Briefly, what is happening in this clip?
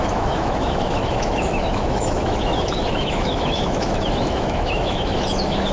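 Steady rushing wind and road noise from a vehicle moving along the road, with scattered high, scratchy chirps from roadside wildlife coming and going in clusters.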